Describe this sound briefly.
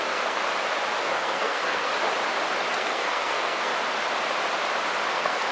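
Heavy rain falling steadily on asphalt and grass: an even, unbroken hiss with no let-up.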